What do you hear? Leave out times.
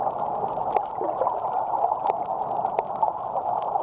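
Muffled, steady underwater rushing picked up through a waterproof camera housing mounted on a snorkel, carrying the snorkeler's breathing through the snorkel, with scattered faint clicks and crackles.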